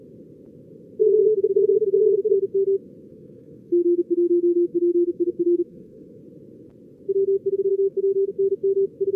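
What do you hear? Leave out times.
Simulated contest Morse code (CW) from a logging program's practice mode, sent at about 38 to 45 words per minute.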